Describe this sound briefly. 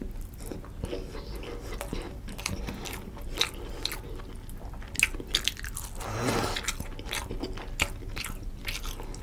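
Close-miked eating of rice and fish curry by hand: wet chewing and lip-smacking clicks throughout, with fingers squishing rice in gravy.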